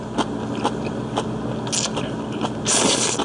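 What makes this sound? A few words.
noodle slurping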